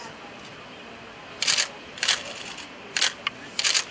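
Camera shutter firing in short rapid bursts, four of them in the second half, over a faint outdoor background.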